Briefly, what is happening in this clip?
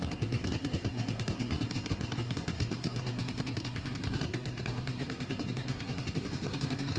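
Pro stock diesel semi truck under full load pulling a weighted sled.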